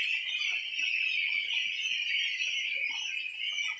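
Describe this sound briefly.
A large flock of 18-day-old goslings peeping all at once in a dense, continuous high-pitched chorus, with scattered light knocks and rustles beneath.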